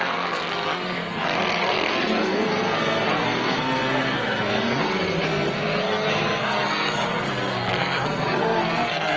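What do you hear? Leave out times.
A stream of 1960s saloon race cars at racing speed, including a big American V8 saloon, engines at full throttle. The engine notes overlap, rising and falling as the cars pass and change gear.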